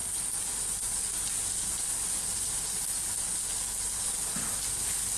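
Green beans sautéing in oil in a nonstick frying pan: a steady sizzling hiss with scattered small crackles.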